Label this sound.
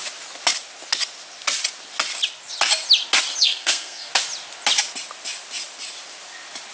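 digging tool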